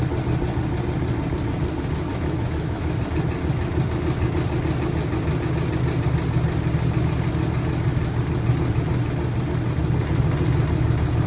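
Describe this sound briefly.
Home-built magnet-coupled crankshaft mechanism with heavy flywheels running steadily, driven by a small electric motor: a steady mechanical hum with a fast, even rattle.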